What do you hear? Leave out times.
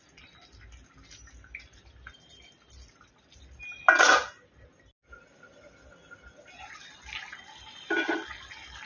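Minced mutton simmering in a steel pressure-cooker pot, faint bubbling with light clinks of a steel ladle against the pot.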